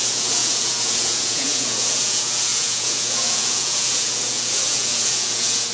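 Tesla coil firing its lightning-bolt sparks: a loud, steady hiss, strongest in the highs, that cuts off just before the end.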